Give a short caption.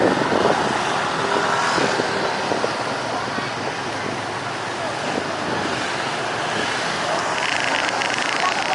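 Stopped road traffic with motorcycle and car engines idling, and a crowd talking.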